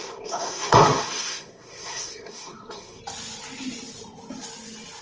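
Potato masher pressing boiled chana dal in a bowl: one sharp knock about a second in, then a few faint knocks and soft pressing sounds over a faint steady hum.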